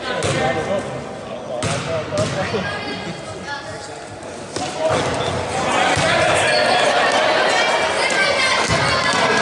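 A basketball bouncing on a gym floor, a few sharp bounces early on, with a loud knock about five and a half seconds in. Voices and shouting echo through the gym and swell over the second half as players go for the rebound.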